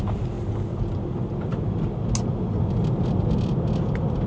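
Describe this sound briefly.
Tyre and road noise inside a moving Tesla Model 3's cabin: a steady low rumble, with a few faint ticks.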